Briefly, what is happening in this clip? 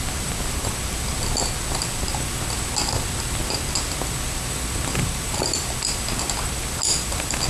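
Scattered light clicks and taps of wooden pencils knocking against one another and the table as they are handled.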